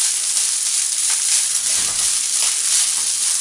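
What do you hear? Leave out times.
Rice and scrambled egg sizzling in a hot nonstick frying pan while a slotted spatula stirs and turns it, with short scrapes and knocks of the spatula against the pan.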